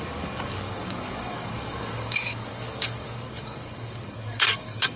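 Metal cutlery clinking on ceramic plates while eating: one ringing clink about two and a half seconds in, then two sharper clinks near the end.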